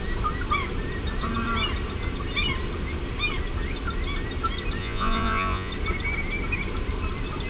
Dervaig ... lochan soundscape ... bird calls ... mallard ... greylag ... grey heron ... curlew ... redshank ... oystercatcher ... common sandpiper ... also curlew and redshank in cop ... wet and windy ... parabolic to Sony minidisk ...